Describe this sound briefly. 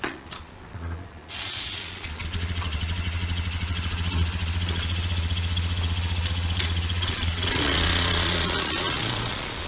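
Honda Scoopy scooter's single-cylinder four-stroke engine: a couple of clicks.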